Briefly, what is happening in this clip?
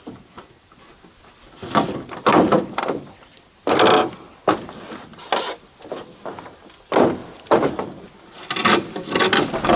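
Hollow bamboo poles knocking and clattering against the bamboo raft as they are laid and shifted into place, a string of sharp wooden knocks with short gaps.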